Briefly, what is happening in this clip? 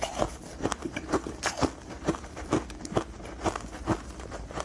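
Powdery frozen ice crunching and crackling close to the microphone as it is crumbled by hand and bitten and chewed.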